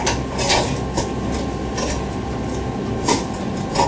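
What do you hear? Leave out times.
A handful of faint, scattered clicks and taps.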